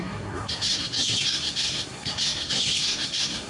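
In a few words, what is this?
bird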